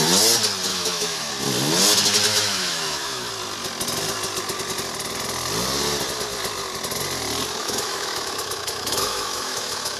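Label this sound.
motorcycle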